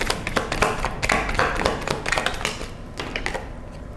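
A deck of tarot cards being shuffled by hand: a run of quick, irregular light clicks and flicks as the cards slide and tap against each other, thinning out toward the end.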